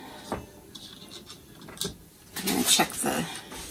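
Two light knocks of plastic paint cups being set down on a wooden work table, about half a second and two seconds in, against quiet room tone.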